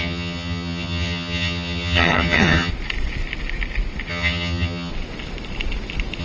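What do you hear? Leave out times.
Cannondale bicycle rolling along a leaf-covered dirt trail: a steady low rumble of tyres and wind on the camera's microphone.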